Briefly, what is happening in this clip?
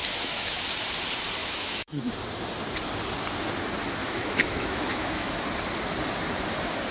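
Steady rushing hiss of water from a rocky forest stream running in small cascades below a waterfall.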